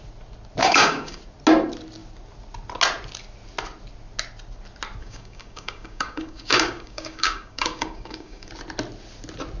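Handling clicks and knocks of a foldable silicone travel kettle being collapsed and packed up by hand: a sharp click about a second in, another just before two seconds, then scattered smaller clicks and taps of the plastic housing.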